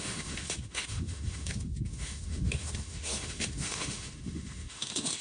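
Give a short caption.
Hands kneading and rubbing a raw pig tail in a wet chili marinade inside a metal pan: irregular wet squelches and slaps with scrapes and knocks against the pan.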